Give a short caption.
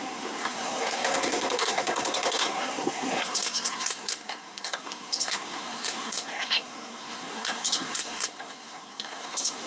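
Hammer striking nails into wooden pallet slats in irregular runs of sharp knocks, with a faint steady hum underneath.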